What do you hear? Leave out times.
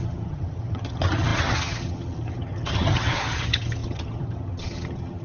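A stream of water pouring and splashing onto a soaked shag carpet, rising and falling in several surges as the stream moves over the pile.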